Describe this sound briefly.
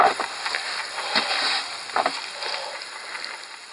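Rabbit feeding on fresh greens: irregular crisp crunching and leaf rustling as it chews and tugs at the plants.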